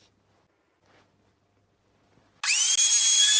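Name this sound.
power tool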